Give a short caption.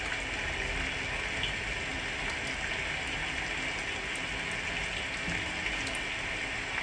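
Steady rain falling, an even hiss with scattered faint drop ticks.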